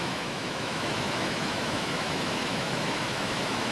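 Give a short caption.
Steady rushing roar of a large waterfall in full flow, swollen by days of rain, its sound a dense, even hiss with no breaks.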